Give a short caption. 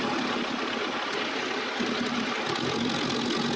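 Metal lathe running, its chuck spinning a blocky workpiece with a steady machine drone.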